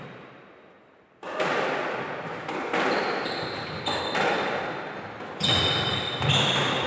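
Squash rally: the ball cracks off the rackets and the court walls about once a second, each hit echoing round the enclosed court, with court shoes squeaking on the wooden floor. The first hit, the serve, comes about one and a half seconds in.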